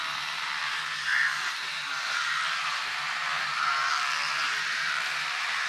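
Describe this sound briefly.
Teeth being brushed.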